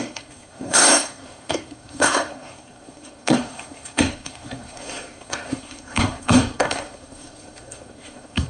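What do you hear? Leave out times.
Chunks of dry ice knocking and clinking as they are pushed one by one into a plastic soda bottle half filled with water. The knocks are short, irregular and separate, about a dozen of them, a few with a brief rattle.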